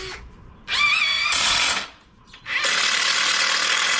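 Cordless drill running under load in a wooden 2x2 frame, in two bursts: a short one about a second in that opens with a rising whine, and a longer one from near the middle to the end.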